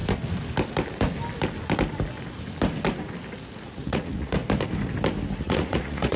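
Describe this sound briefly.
Aerial fireworks bursting.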